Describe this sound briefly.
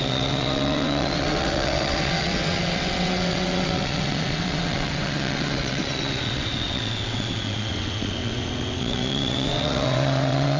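Triumph Daytona 675's inline three-cylinder engine running under way.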